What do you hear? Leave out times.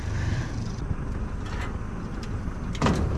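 An engine idling steadily with a low rumble.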